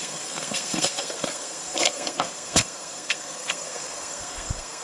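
A few light clicks and taps from a small metal tin being handled and turned in the hands, with one sharper click about two and a half seconds in, over a faint steady background hiss.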